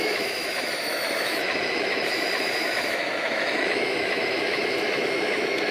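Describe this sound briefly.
Electric 5840-555 worm-gear motors of a 3D-printed 1:14 scale RC bulldozer whining steadily as the model runs.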